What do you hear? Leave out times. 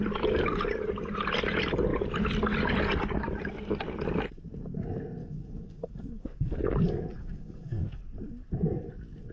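Underwater rumble and water noise from a diver's camera.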